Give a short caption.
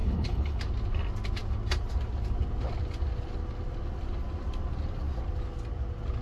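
Steady low engine and tyre rumble heard from inside a vehicle's cab as it drives over a gravel dirt road, with scattered ticks and rattles throughout.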